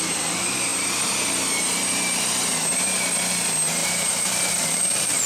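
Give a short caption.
John Deere heavy super stock pulling tractor's turbocharged diesel engine running hard under load as it drags the weight sled.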